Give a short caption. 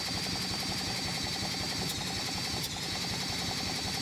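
A cordless drill cranking over an Atco Standard mower's Villiers two-stroke engine by its flywheel nut.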